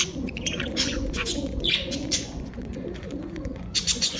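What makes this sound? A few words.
budgerigar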